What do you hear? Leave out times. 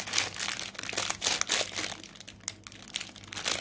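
Foil cookie wrappers crinkling and tearing as they are peeled open by hand.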